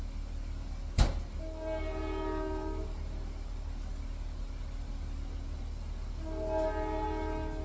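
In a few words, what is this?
horn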